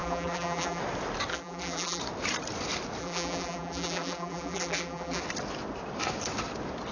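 Split firewood logs knocking and clattering as they are stacked onto a woodpile, with crackling of bark and twigs. Irregular sharp clicks, the loudest about four and a half seconds in, over a steady low hiss.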